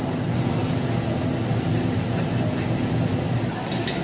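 Steady low drone of ventilation, such as the smoke-extraction fans over the barbecue grill tables, mixed with general restaurant background noise.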